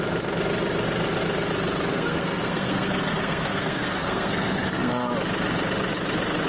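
Tractor engine idling steadily, with a few light metal clicks from the hitch links being handled.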